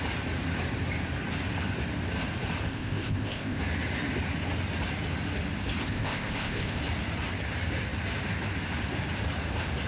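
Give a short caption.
Rake of open freight coal wagons rolling past on the track: a steady rumble and clatter of steel wheels on rail, with brief higher-pitched wheel squeals a few times.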